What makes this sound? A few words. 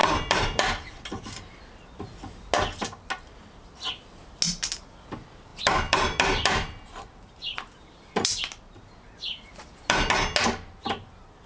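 chisel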